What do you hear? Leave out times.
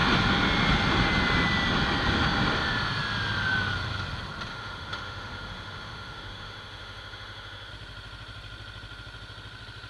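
Kawasaki Ninja 300 parallel-twin motorcycle on the move with wind rush.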